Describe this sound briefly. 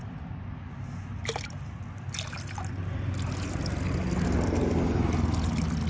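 Water sloshing in a plastic gold pan and trickling off its lip into the creek as the pan is rocked to wash away the top layer of sand and gravel.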